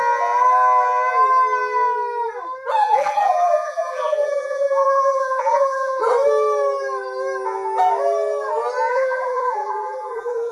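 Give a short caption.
Several Alaskan malamutes howling together in a chorus of long, overlapping, wavering howls.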